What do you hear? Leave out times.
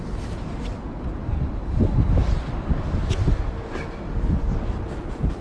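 Outdoor walking ambience: wind buffeting the microphone as a gusty low rumble.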